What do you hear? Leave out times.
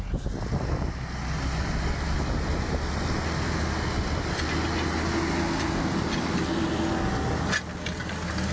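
Fendt 926 Vario tractor's diesel engine running steadily under load while pulling a Väderstad Carrier disc harrow through the soil.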